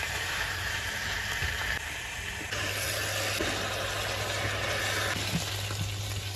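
Strips of meat frying in vegetable oil in a nonstick skillet, a steady hiss of sizzling, with the pieces stirred and turned by a spatula. The sizzle changes abruptly about two seconds in and again a little later.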